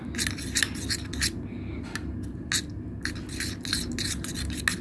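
Metal spoon stirring a thick, sticky slime mixture of glue, paint and detergent water in a cup, giving quick irregular clicks and scrapes against the cup's side. The mixture is thickening into slime as the detergent water takes hold.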